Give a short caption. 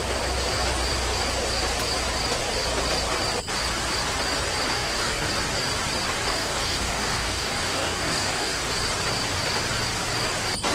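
Forest ambience dominated by an insect's steady, high pulsing trill over a soft background hiss.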